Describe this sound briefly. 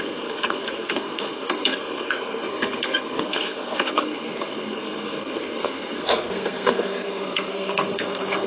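Small flatbreads cooking on a hot non-stick griddle pan.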